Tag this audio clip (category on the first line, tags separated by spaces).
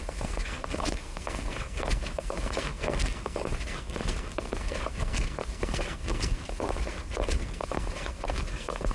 Sound effects > Human sounds and actions
handheld Mono Pouch Tascam Urbain walk Wind-cover WS8